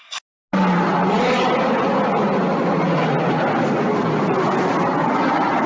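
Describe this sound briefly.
A car on a street accelerates.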